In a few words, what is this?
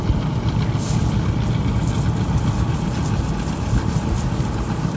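engine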